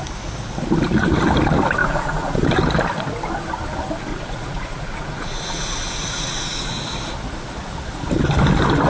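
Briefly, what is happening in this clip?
Scuba diver breathing through a regulator in a slow, even cycle: a hissing inhale through the demand valve.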